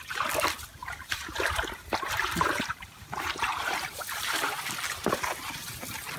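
Bare feet wading through shallow muddy water and wet grass: irregular splashing and sloshing steps, with one sharper, louder sound about five seconds in.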